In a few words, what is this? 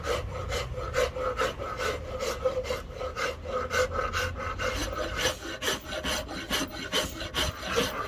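wood shaping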